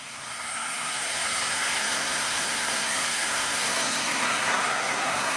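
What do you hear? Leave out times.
Electric food processor churning cottage cheese, sugar and eggs into a batter. After a click or two.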